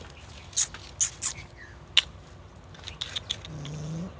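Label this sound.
dog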